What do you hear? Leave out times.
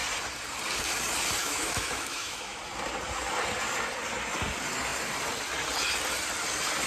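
Hornby APT 00 gauge model train running fast round the layout on a newly fitted replacement motor, with a steady running clatter of wheels on track.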